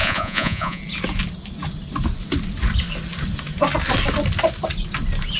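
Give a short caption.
Steady high insect chirring.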